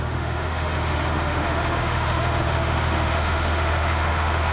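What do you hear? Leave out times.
Caterpillar 3126 inline-six diesel engines in two school buses idling steadily, with a deep low drone and diesel clatter.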